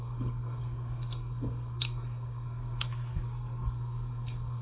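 A person swallowing a couple of sips from a drink can in the first two seconds, then a few scattered faint clicks over a steady low hum.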